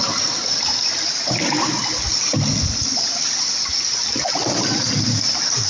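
Paddle strokes dipping into calm water as a small boat is paddled through a cave: soft splashes and trickles every second or two over a steady high hiss.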